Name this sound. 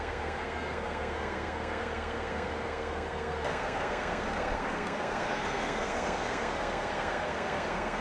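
diesel railcar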